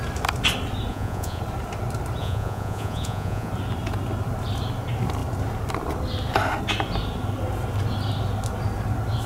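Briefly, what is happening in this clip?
Birds chirping over and over in the background, with a few sharp clicks or taps and a steady low hum underneath.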